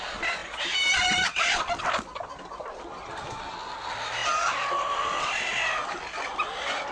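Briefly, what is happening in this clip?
A large flock of white laying hens clucking and calling together in a continuous din, with several louder, rapidly repeated calls rising above it now and then.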